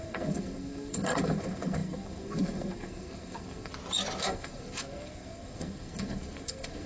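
Hand work at the rear of a VW bus: scattered metal clinks and knocks, with two sharp clicks close together about four seconds in.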